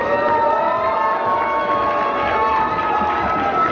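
A crowd cheering and shouting loudly, with many voices overlapping in long, high, held cheers.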